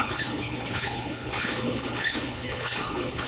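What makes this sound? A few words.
metal file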